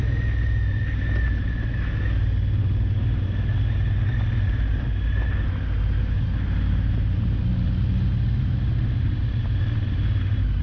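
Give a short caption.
Twin-cylinder adventure motorcycle heard onboard while riding: a steady low engine rumble, with a thin high whine above it that wavers slightly in pitch.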